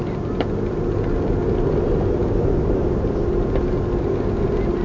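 Boat engine running steadily with a constant hum, and a few brief clicks over it.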